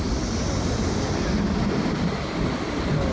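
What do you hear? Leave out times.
Chinese high-speed electric multiple-unit train pulling into the station along the platform.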